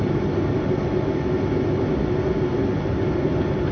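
Steady low rumbling hum that does not change, like a running machine or traffic heard through a room.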